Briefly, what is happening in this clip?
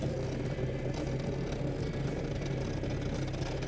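2018 Polaris Sportsman 450 H.O. ATV's single-cylinder engine running steadily under load as the quad pushes snow with a front plow blade, over a constant hiss.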